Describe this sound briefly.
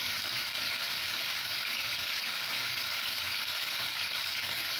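Food frying in a pan on a gas stove: a steady, even sizzle with fine crackling.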